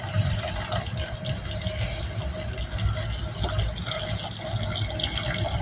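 Cloudy fish stock poured in a thin stream from a frying pan into a stainless steel pot of soup broth, trickling and splashing steadily.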